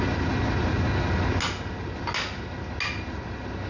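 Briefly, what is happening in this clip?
A butcher's knife chopping beef on a wooden chopping block: a long series of irregular sharp knocks, some with a brief metallic ring from the blade, over a steady low background rumble.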